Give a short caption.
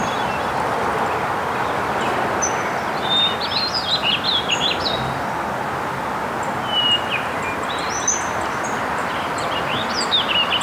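Outdoor ambience.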